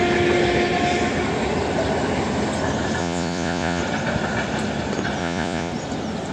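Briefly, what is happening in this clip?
A train running on the rails.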